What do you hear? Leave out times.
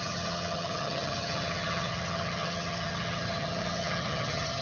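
Case IH 1455 XL tractor's six-cylinder turbo diesel running at full throttle while pulling a weight-transfer sled down the pulling track. The engine note holds steady.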